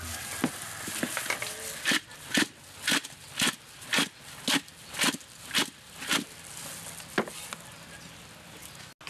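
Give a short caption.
Large aluminium basin being lifted and shaken, knocking and rattling with the woven bamboo sieve inside it: a few scattered clicks.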